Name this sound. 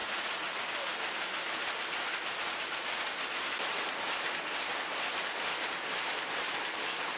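embroidery machine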